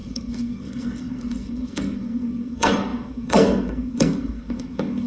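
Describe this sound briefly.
Slime being stretched and pressed by hand, making small sticky clicks and pops.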